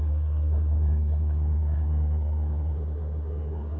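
Diesel locomotive engine running with a steady low drone, easing off slightly about three seconds in.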